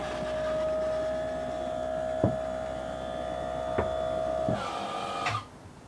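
Electric motor of a powered engine-hatch lift running with a steady whine as the cockpit hatch rises, with two light clicks midway; it stops about four and a half to five and a half seconds in as the hatch reaches full open.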